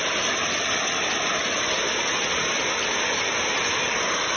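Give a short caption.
Steady rushing hiss, even from low to high pitch, with a few faint knocks.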